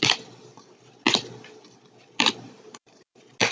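Football trading cards being flicked through one at a time in the hand: a crisp card snap about once a second, four in all.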